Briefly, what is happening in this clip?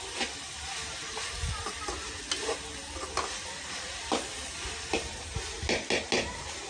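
Steel spoon scraping and clinking against a steel kadhai as food is stirred and roasted in oil to brown, over a faint steady sizzle.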